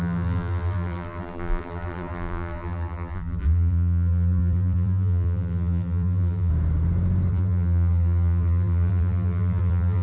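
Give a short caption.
Toyota Supra MK4's 2JZ 3.0-litre straight-six engine pulling through the revs. Its pitch climbs and falls several times.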